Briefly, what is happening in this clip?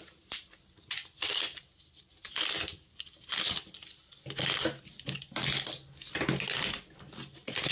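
Grey plastic spiral cable wrap being unwound and pulled off a bundle of computer cables by hand: irregular rustling, scraping and clicking of the plastic against the cords.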